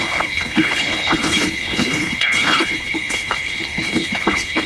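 Metal ladle scraping and clinking against an aluminium pot as stew is ladled out, in a run of short knocks. One sharper ringing clink comes about halfway through.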